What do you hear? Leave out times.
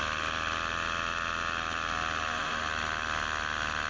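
Motor and propeller of a camera-carrying model aircraft running with a steady whine at a constant pitch. Its pitch rises slightly.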